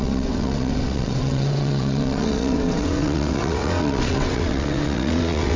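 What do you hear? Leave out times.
1972 Plymouth Cuda's V8, heard from inside the cabin, accelerating through the gears with a manual shifter.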